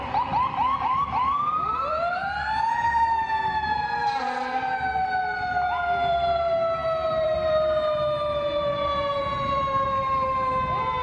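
Fire engine siren giving a few quick short whoops, then winding up to a high pitch and slowly winding down over about ten seconds.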